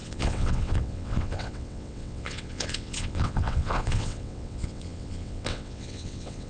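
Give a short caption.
Blocks of gym chalk being crushed and crumbled: irregular crunches and sharp snaps, coming in clusters with short lulls between.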